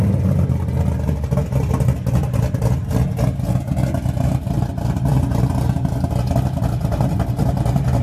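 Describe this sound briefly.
Cammed V8 pickup truck engines idling loudly, with the throttle revved up and back down several times.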